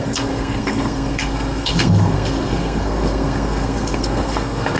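Close-miked eating sounds: a person chewing food, with small wet mouth clicks and lip smacks about once a second and a sharper click near the end. A faint steady hum runs underneath.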